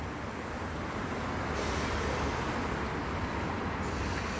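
Steady city street traffic noise: a low, even rumble of vehicles on nearby roads.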